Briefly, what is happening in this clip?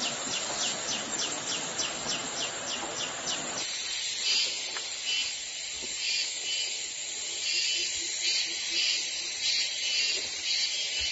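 Insects chirping outdoors: a steady high hiss with a fast, even pulsing chirp.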